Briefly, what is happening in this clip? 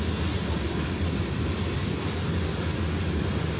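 A freight train's boxcars and covered hopper cars rolling past, a steady low noise of steel wheels on the rails.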